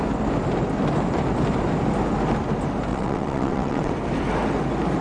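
Steady engine and road noise of a moving bus, heard from inside the cabin, with a strong low rumble.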